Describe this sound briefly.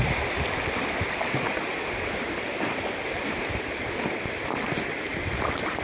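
Shallow creek water flowing steadily, with a few sharp clicks scattered through it.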